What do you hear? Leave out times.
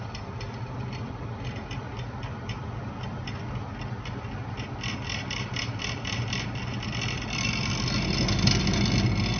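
Homemade magnet-and-crankshaft machine running.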